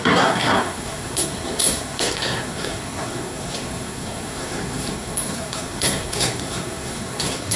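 Light metallic clicks and clinks as the cast hand wheel of a tap grinding attachment is slid back onto its shaft and its retaining nut is started by hand. A handful of short, irregularly spaced clicks with quiet between them.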